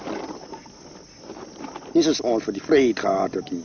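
A steady high-pitched insect drone. A man's voice starts speaking about one and a half seconds in.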